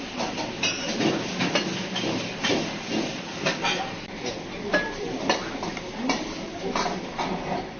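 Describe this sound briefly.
Busy restaurant-kitchen clatter: frequent clinks and knocks of dishes, utensils and pots over a steady hiss of cooking.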